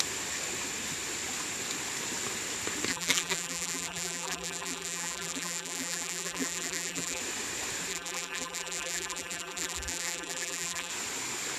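Steady rushing of a flowing stream, with a thin high tone held above it and a few light clicks about three seconds in.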